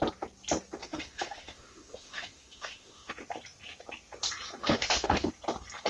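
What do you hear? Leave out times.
Spatula stirring thick rice-flour dough in a steel pot.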